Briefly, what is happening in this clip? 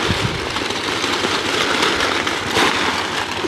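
Dry leaves rustling and crunching as a deer carcass is winched across the forest floor. The sound rises and falls in waves.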